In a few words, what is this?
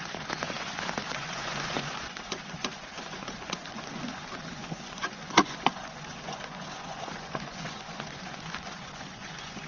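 rain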